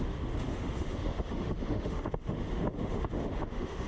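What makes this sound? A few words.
bicycle riding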